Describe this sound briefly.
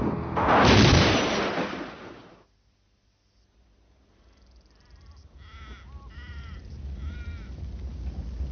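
A car crash.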